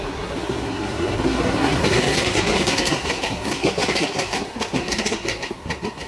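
Passenger train coaches rolling past, wheels clicking rapidly over the rail joints above a steady rumble, fading away over the last two seconds.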